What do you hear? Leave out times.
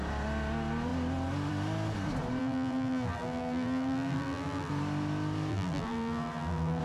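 Pre-1965 racing saloon car's engine at full throttle on track, its note climbing steadily through each gear and falling sharply at several gear changes and lifts.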